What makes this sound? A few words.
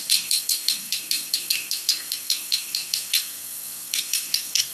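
clicking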